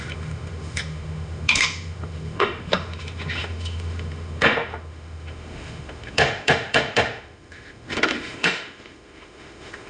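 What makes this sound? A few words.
spoon and glass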